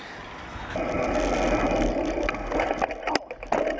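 Bicycle riding noise picked up by a bike-mounted camera: a crackly rush of tyres rolling over rough pavement that grows louder about a second in, then a few sharp knocks and rattles near the end.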